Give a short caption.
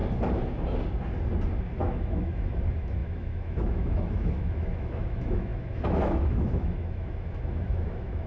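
Moving passenger train heard from inside a carriage: a steady low rumble with wheels clicking over rail joints.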